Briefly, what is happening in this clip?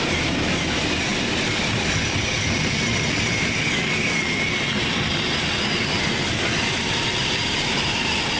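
Several battery-powered Plarail toy trains running on plastic track, giving a steady mechanical whir of small motors, gears and wheels.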